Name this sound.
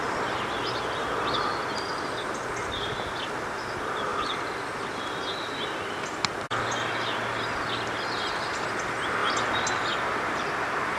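bird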